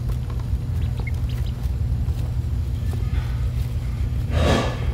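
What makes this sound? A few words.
rustling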